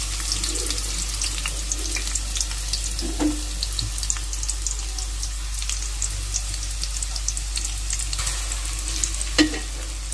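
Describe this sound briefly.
Sliced red onions sizzling in hot oil in a metal pot while being stirred with a steel spoon.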